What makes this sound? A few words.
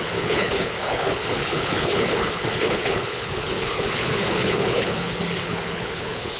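passenger train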